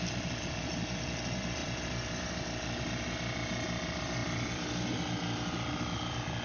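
Mariner 9.9 four-stroke two-cylinder outboard motor running steadily in a test barrel of water, the water churning around its lower unit. It has just been started and is still burning off oil left in the cylinders.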